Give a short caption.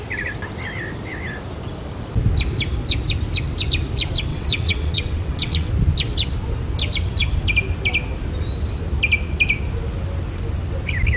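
Songbirds singing: a rapid trill of short repeated notes.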